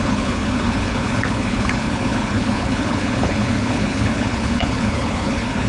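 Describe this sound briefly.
Steady stovetop cooking noise, a low hum and hiss, as a pan of thick creamy butter chicken sauce cooks.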